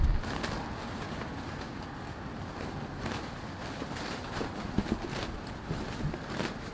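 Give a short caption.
Steady summer rain falling, a continuous hiss.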